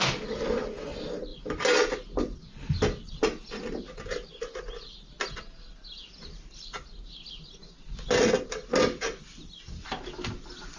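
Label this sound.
spoon and pot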